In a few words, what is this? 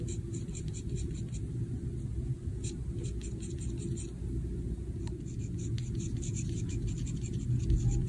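fountain pen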